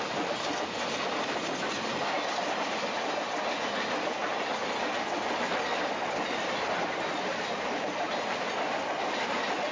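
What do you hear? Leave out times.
Container flat wagons of a freight train rolling steadily past, their wheels clattering over the rail joints.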